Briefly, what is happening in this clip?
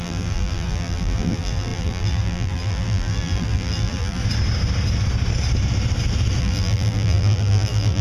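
Diesel-pushed commuter train of bilevel coaches approaching and passing, a steady low rumble that builds as it comes close.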